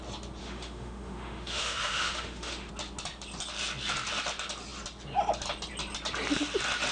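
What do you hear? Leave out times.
Scattered clicks and taps on a wooden floor.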